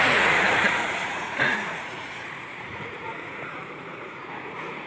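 A road vehicle passing close by on the highway: its tyre and engine noise swells to a peak in the first second and fades over the next, with a short louder sound about one and a half seconds in, leaving a lower steady background of road and wind noise.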